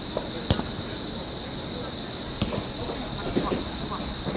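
Crickets chirping steadily in fast, even pulses. There is one sharp thump about a second in and another fainter one later.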